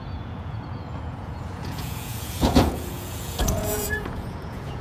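BMX bike riding on skatepark concrete, tyres rolling, with a sharp knock a little under three seconds in and another about a second later, the second followed by a brief squeak.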